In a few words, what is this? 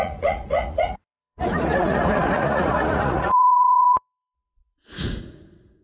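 laughter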